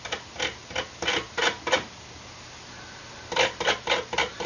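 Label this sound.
tweezers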